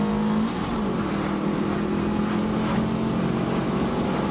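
Car engine, heard from inside the cabin, running hard at high revs. Its pitch dips briefly about a second in, then climbs back and holds a steady high note.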